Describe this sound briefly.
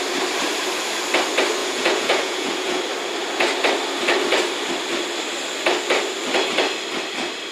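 JR West 117 series electric multiple unit passing slowly at close range, with a steady running hum.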